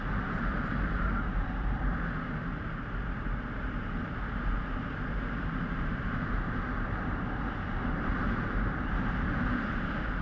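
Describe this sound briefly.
Steady rush of wind on a helmet-mounted GoPro's microphone during paraglider flight, swelling slightly a couple of times.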